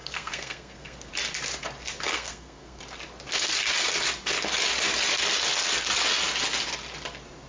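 Clear plastic wrapping bag crinkling and rustling as a star diagonal is unwrapped by hand. A few scattered crackles come first, then a louder, denser stretch of crinkling from about three and a half to seven seconds in, which dies away near the end.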